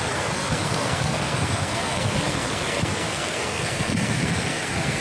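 Shallow stream running over rocks and pebbles: a steady rush and trickle of water.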